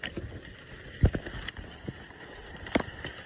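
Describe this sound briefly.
Footsteps of someone walking through tall grass and brush, with the rustle of stems brushing past and irregular crunches and knocks.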